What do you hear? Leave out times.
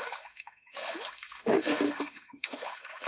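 Water splashing and sloshing in short, irregular bursts.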